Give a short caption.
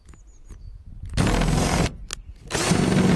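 Cordless drill with a conical step drill bit cutting a hole through painted sheet-metal roof panel. It runs in several bursts with short pauses between them, its motor whine rising and falling as the trigger is pressed and eased.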